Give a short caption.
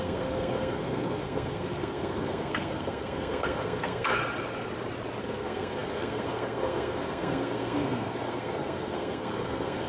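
Steady, even background noise of a large factory building.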